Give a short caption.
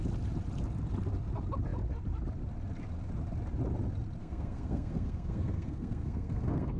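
Heavy wind buffeting the camera microphone as a dense, steady low rumble, over choppy water around a small aluminum fishing boat.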